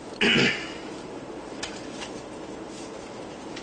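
A man clears his throat once, loudly, about half a second in. After that there is only low room hiss with a few faint clicks.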